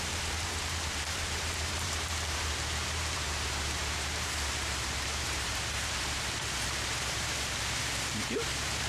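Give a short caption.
Rain pattering steadily on leaf litter, growing a little louder as it comes on more heavily. Scattered sharp clicks are heard.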